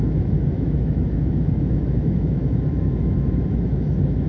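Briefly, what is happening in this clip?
Steady cabin noise of a jet airliner climbing after takeoff, heard inside the cabin: a low rumble of engines and rushing air with a faint steady whine above it.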